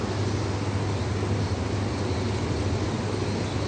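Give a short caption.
Steady low engine drone of a dinner-cruise boat's motor running, holding an even pitch and level.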